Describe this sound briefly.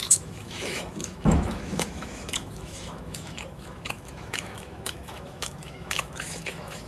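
Close-miked eating sounds: chewing a saucy chilli momo, with many wet mouth clicks and smacks.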